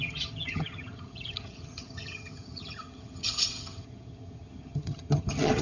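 Pet bird in its cage giving soft, short chirps, with a brief hissy call about halfway through. A few sharp knocks near the end.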